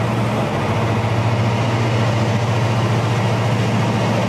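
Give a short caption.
XCMG XE7000 mining excavator running steadily with a heavy low hum as the boom and bucket move.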